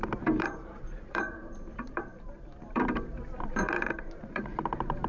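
Bicycle being wheeled along: its freewheel hub ticks in a quick even run of clicks near the end, among scattered sharp knocks and clinks from the bike, with people talking around it.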